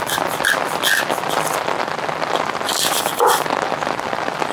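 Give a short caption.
Steady rain, with a scattering of short knocks and clinks from a knife and a small metal spoon on a wooden cutting board as a pear is halved and cored.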